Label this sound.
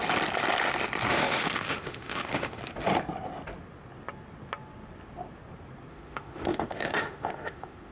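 plastic bag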